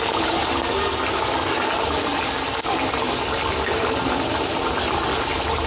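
Wheat-flour biscuits deep-frying in hot oil in a wok: a steady sizzle with a few sharp pops.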